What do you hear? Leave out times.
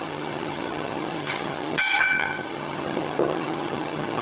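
Power-tool and knocking sounds from building a wooden frame.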